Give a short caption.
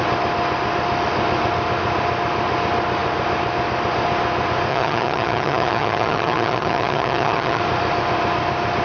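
Steady engine-room noise of running machinery: a constant, loud drone with a steady whine over it, unchanging throughout.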